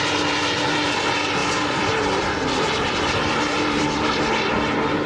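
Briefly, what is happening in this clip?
The Super Salto jet sailplane's small turbojet engines running as it flies past: a steady whine over a rushing noise whose bands sweep slowly in pitch.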